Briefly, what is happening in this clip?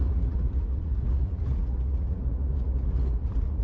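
Steady low drone of a Scania K410 double-decker bus cruising on the road, engine and road noise as heard inside the upper-deck cabin.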